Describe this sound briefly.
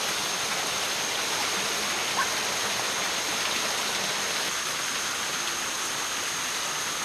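Rainforest stream rushing steadily over rocks and a small cascade, with a few faint crackles from a campfire.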